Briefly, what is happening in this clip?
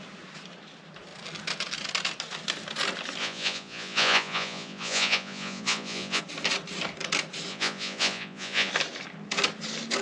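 Scissors cutting through a paper sewing pattern: many quick, irregular crisp snips and scraping paper noise, over a faint steady low hum.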